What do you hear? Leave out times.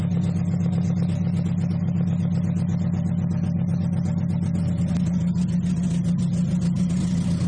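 BMW M42B18 1.8-litre twin-cam four-cylinder engine running on its first start after being swapped into the car, idling steadily.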